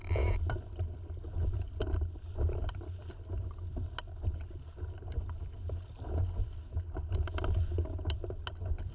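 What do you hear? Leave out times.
Water splashing and lapping against the hull of a small sailing dinghy under way, over a constant low rumble. Small uneven knocks come throughout.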